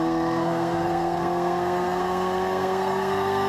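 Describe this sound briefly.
Ferrari F40's twin-turbo V8 under full throttle.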